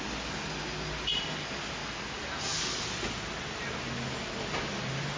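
Steady vehicle running noise, with a sharp click about a second in and a short hiss about halfway through.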